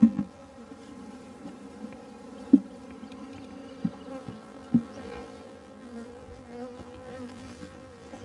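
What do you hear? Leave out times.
Package honey bees buzzing in a steady hum as they are shaken from a plastic package cage into a hive box.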